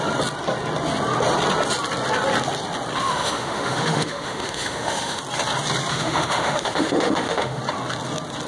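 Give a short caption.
Charcoal grill crackling and sizzling under skewered chicken wings drizzled with cooking oil, with many irregular sharp pops over a steady hiss.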